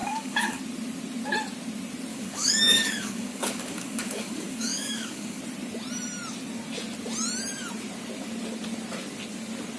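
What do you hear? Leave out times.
Young Scottish fold and Scottish straight kittens mewing.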